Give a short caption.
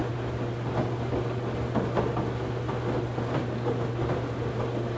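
Washing machine running: a steady low motor hum and drone, with faint irregular ticks and knocks scattered through it.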